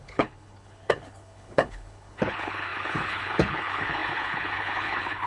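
Handling of a metal-cased SWR analyzer and a dummy load as they are connected: a few sharp clicks and knocks, then a steady scraping hiss for about three seconds that stops shortly before the end.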